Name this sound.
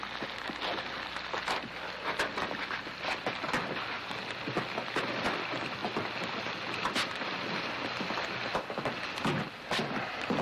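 frying pan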